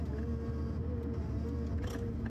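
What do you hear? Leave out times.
Forestry harvester running steadily at working revs, a low engine drone with a steady whine over it, and scattered sharp clicks and knocks from the harvester head handling trees.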